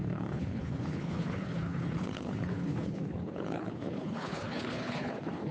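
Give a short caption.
Off-road 4x4 engines running hard and revving through sand, the pitch repeatedly climbing and dropping.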